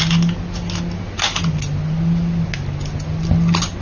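Small screwdriver turning the tiny screw in the end of a machined aluminium SSD enclosure: light scraping and ticking of the bit in the screw head and metal, with a sharp click about one and a half seconds in and a few more near the end.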